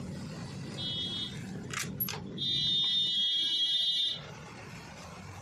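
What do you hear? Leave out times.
Metal clicks and clinks of a T-handle wrench working the bolts of a Honda scooter's belt cover.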